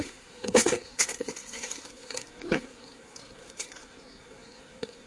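Plastic tackle box being opened and rummaged through for a tool: scattered clicks and knocks of the latches, lid and tray.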